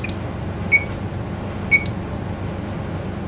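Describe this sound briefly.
Steady low hum with a few short, sharp clicks that each ring briefly.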